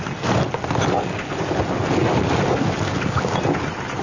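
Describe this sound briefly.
Packaging waste being crumpled and handled: a continuous, dense crackling and rustling made of many fine crackles.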